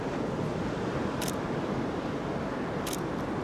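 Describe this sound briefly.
Steady wash of ocean surf and wind blowing on the microphone, with five sharp high clicks scattered through.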